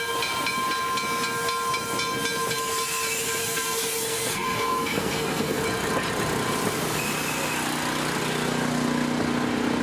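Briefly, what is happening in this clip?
Wilmington & Western 0-6-0 steam locomotive No. 58 arriving with its passenger train.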